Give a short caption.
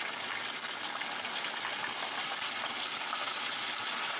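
Buttermilk-soaked, flour-dredged chicken gizzards deep-frying in a pot of hot oil.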